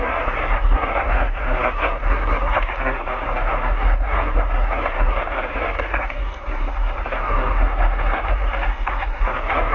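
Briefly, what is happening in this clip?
Water rushing and splashing past a surfboard riding a wave, with steady wind buffeting the board-mounted camera's microphone as a deep rumble.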